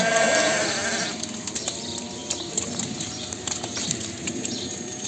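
A flock of sheep packed in a fold, bleating. One loud, wavering bleat lasts about a second and a half at the start, then quieter bleats overlap with scattered small clicks.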